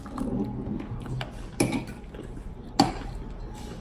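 Two light, sharp clicks about a second apart over quiet room sound.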